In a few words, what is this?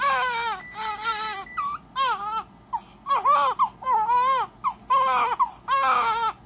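baby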